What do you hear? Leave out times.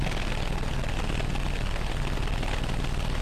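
Helicopter in flight heard from inside the cabin: a loud, steady drone with a constant rushing hiss that does not change.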